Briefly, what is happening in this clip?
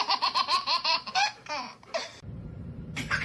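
A baby laughing.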